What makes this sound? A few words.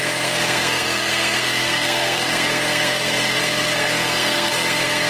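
toy steam engine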